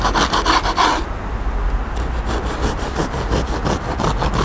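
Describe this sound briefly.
Serrated bread knife sawing back and forth through a crusty homemade loaf on a wooden board, the crust rasping with each stroke.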